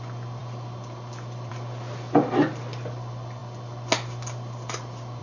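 Hands handling things on a desk: a short rustle about halfway through and a few light clicks and taps near the end, over a steady low hum.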